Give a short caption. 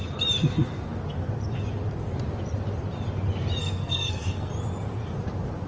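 Honeybees buzzing steadily and faintly as a comb frame covered in bees is lifted out of an open hive. A bird chirps in short calls several times over it.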